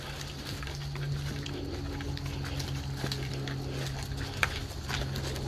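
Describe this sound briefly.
Footsteps of a hiker and a leashed dog on a leaf-covered dirt trail, dry leaves crunching and rustling irregularly with each step. A steady low hum runs underneath.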